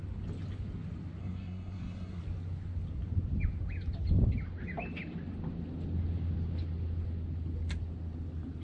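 Birds calling with short chirps and brief gliding notes, most of them around the middle, over a steady low hum. A low thud about four seconds in is the loudest sound.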